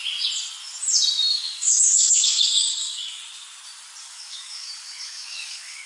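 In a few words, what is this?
bird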